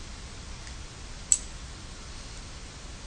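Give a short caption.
Three faint computer mouse clicks.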